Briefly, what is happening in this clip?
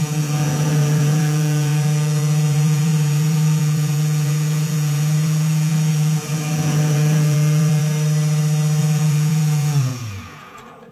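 Small desktop CNC milling machine drilling a ping pong ball. The axis motors whine in gliding pitches as the head moves.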